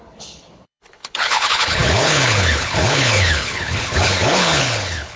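An engine revved in about four quick blips, each rising and then falling in pitch, starting about a second in after a few faint clicks.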